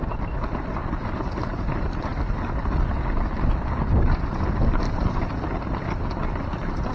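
Many runners' shoes patter on asphalt as a large pack of half-marathon runners streams past, with wind buffeting the microphone and a louder gust about four seconds in.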